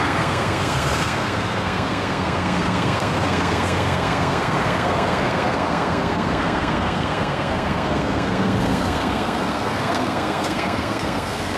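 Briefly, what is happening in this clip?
Steady city street traffic noise: motor vehicles running, with a low engine hum and the rush of tyres on the road.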